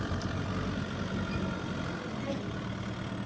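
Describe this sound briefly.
JCB 3DX backhoe loader's diesel engine running and revving up and down as the machine drives carrying a heavy concrete pipe on its front loader.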